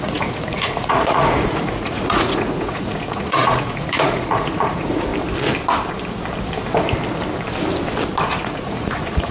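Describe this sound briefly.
Tomato sauce simmering faintly on low in a stainless steel pan.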